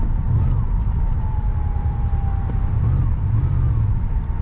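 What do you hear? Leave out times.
Car engine and road noise while driving: a steady low rumble that swells a few times.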